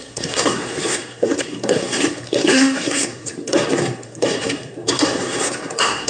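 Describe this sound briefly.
Metal ladle stirring and scraping a thick masala-and-yogurt gravy in a metal cooking pot, in quick repeated strokes.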